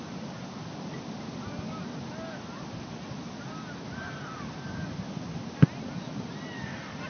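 A single sharp thud of a boot kicking an Australian rules football about five and a half seconds in, over wind noise and faint bird calls.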